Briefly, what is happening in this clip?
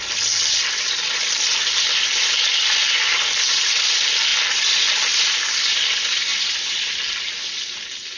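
Chopped bacon sizzling as it fries in its own rendered fat in an enameled cast-iron Dutch oven, stirred with a silicone spatula, with a couple of sharp clicks of the utensil against the pot.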